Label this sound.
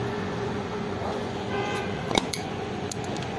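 nuts and bolts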